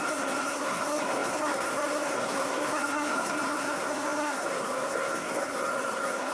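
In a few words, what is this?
milling machine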